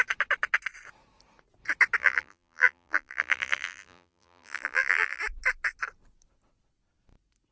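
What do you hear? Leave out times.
Dolphins chittering in bursts of rapid clicking pulses.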